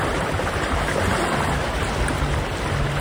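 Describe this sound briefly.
Steady rush of flowing shallow river water.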